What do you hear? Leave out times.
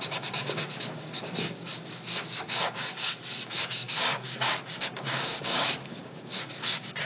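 A felt-tip ink pen scratching across drawing paper in runs of quick, short hatching strokes, with brief pauses between runs.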